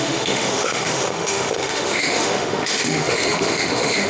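Coconut milk bubbling as it simmers in a small stainless-steel pan over a low gas flame, with a metal spoon stirring it and clicking against the pan several times.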